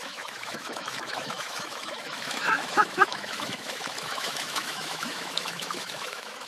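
Continuous splashing and churning water from a mass of carp thrashing and gulping at the surface. A few short pitched calls stand out about two and a half seconds in.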